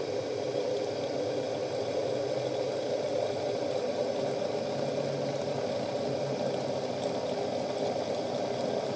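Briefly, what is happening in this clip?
Water heating in a glass electric kettle beside a stovetop kettle on a portable gas burner.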